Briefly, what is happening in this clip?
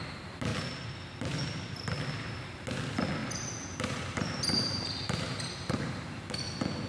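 Basketball being dribbled on a hardwood gym floor.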